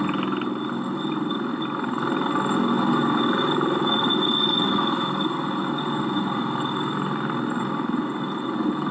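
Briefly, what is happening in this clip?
Bell V-280 Valor tiltrotor hovering and maneuvering at low speed.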